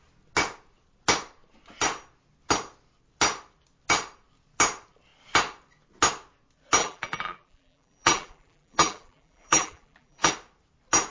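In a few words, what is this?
hammer on anvil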